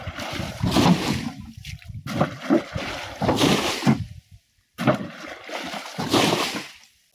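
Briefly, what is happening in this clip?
Water being scooped up and flung out with a lehoti, a traditional bailing scoop, to drain a fishing pond.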